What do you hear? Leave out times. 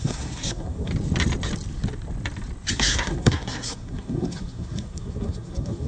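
A hooked fish thrashing and splashing at the surface beside a kayak, in a few louder bursts, over a steady low rumble of wind on the microphone, with clicks from the rod and reel being handled.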